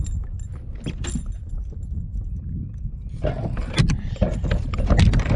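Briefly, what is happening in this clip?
Rattling, clicking and knocking in a kayak as a freshly caught smallmouth bass with a lure still in its mouth is handled, over a low rumble.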